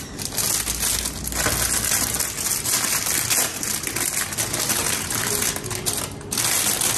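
Clear plastic packaging bag crinkling and rustling as a stainless steel kitchen utensil is pulled out of it, a dense run of crackles throughout.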